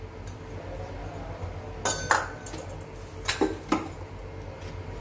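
Small stainless steel bowl clinking, in two pairs of sharp metallic clicks with a short ring, as it is tapped out over a plastic mixing bowl and set back down on a stone countertop.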